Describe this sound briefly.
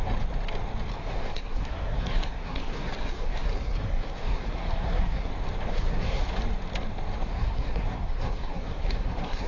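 4x4 off-road car driving over a rough, rocky track, heard from inside the cabin: a steady engine and tyre rumble, with frequent short rattles and knocks from the car jolting over the bumps.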